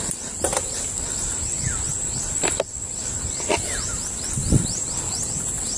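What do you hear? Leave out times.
Mountain bike rolling over a rough dirt and grass trail: a low rumble of tyres on the ground with the bike rattling and several sharp knocks over bumps.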